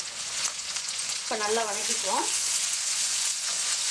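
Shallots and curry leaves frying in hot oil in an aluminium kadai, a steady sizzle, stirred with a spoon near the end.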